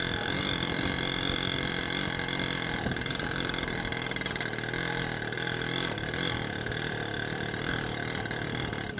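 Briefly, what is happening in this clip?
Simson S50 moped's 50 cc two-stroke single-cylinder engine running under load on a test ride after its holed carburettor float and contact-breaker points were replaced. The engine note climbs.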